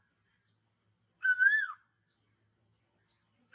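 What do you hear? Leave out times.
A bird calling over and over.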